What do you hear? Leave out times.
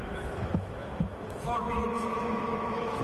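Live basketball game sound in an indoor arena: players' voices and a basketball bouncing on the hardwood court.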